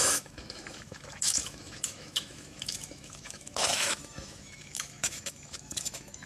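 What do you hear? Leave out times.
Close-up eating of noodles.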